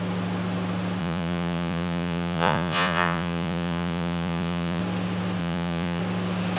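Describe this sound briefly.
Shop towel wiping degreaser and grease off a painted steel axle knuckle, heard as short scrubbing strokes, often two in quick succession.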